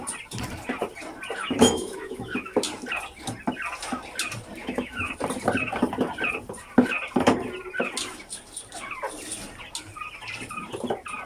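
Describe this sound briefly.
A crowded wire cage of white giant quail chattering and cheeping, in several louder flurries, with scattered sharp clicks throughout.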